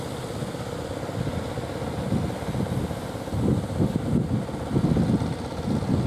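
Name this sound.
wind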